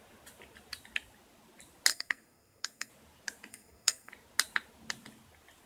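Fidget cube being fiddled with by the fingers: a run of small, sharp plastic clicks at an irregular pace, some in quick pairs and threes, more than a dozen in all.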